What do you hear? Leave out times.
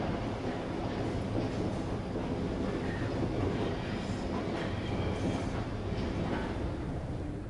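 Steady running noise of a train or metro car heard from inside the carriage, with scattered clacks of the wheels over the rails.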